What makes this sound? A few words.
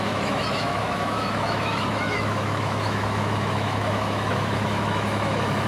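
fire engine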